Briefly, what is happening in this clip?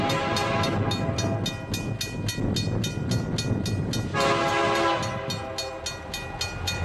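Canadian National freight train passing close by, led by an EMD SD60 diesel locomotive.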